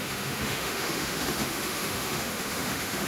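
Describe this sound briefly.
Model freight train of boxcars rolling past on the track.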